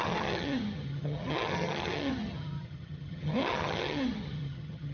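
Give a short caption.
Sport-bike inline-four engine revved in six quick blips, each climbing sharply and falling back to idle.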